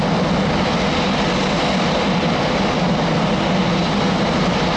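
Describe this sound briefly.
Aircraft engines running steadily, a loud drone with a set of held tones.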